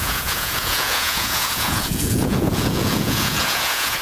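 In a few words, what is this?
wind noise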